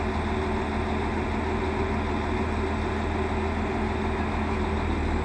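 Diesel engine of a Koleje Dolnośląskie SA139 (Pesa Link) diesel multiple unit idling steadily while the train stands at the platform.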